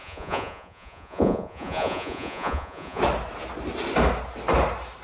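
A wooden bo staff being swung through a kata, with feet stepping on foam training mats: a series of about six sharp swishes and thumps, the strongest about a second in and near the end.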